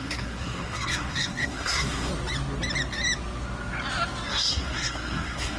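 Rainbow lorikeets calling: a rapid string of short, shrill chirps and squawks, with a few sliding notes. The loudest call comes about four and a half seconds in.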